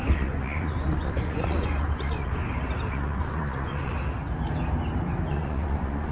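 Outdoor ambience: small birds chirping intermittently over a steady low background rumble.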